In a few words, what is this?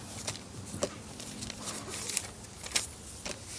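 handling noise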